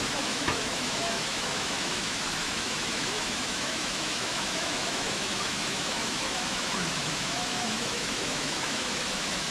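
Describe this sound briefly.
Many dome-shaped water-bell fountains pouring into a shallow pool.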